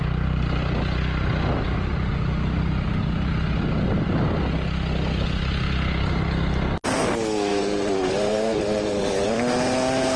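Riding on a motorcycle: wind buffeting the microphone over a low rumble of engine and road noise. After a sudden cut about seven seconds in, a droning engine note takes over, wavering up and down in pitch.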